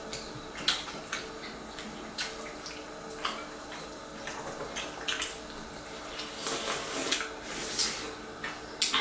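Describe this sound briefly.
Close-up eating sounds: wet chewing and lip smacks, fingers working rice on ceramic plates, and gundruk soup sipped from a bowl.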